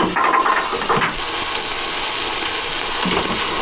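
A burning road flare gives a steady hiss, louder from about one and a half seconds in. Before that comes a quick run of knocks and rattles as things are handled in a pickup bed.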